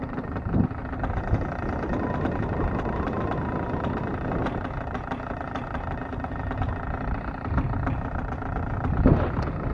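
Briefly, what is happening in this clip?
Paramotor engine idling steadily, with a few brief louder surges.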